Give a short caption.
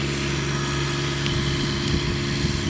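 An engine running steadily at one unchanging pitch.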